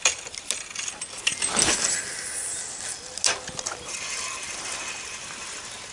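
Fishing rod and reel being handled: a few sharp clicks near the start, a swish about two seconds in, and a louder single click about three and a half seconds in.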